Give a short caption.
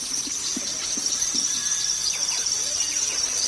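Birds chirping and singing, many short calls and quick sweeping notes, over a steady high-pitched background drone, with lower, wavering calls heard now and then.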